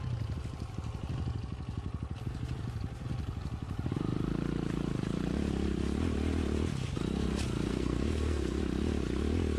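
Enduro dirt bike's engine running at low revs with an even chugging beat, then pulling louder and higher from about four seconds in.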